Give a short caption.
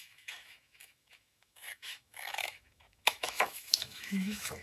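Scissors snipping through scored 12x12 scrapbook paper, many short, crisp cuts in three runs with brief pauses between.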